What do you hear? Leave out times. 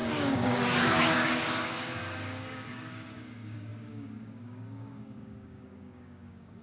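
Racing motorcycles at high revs passing one after another on a race track. The engine pitch of each drops as it goes by, in about seven passes.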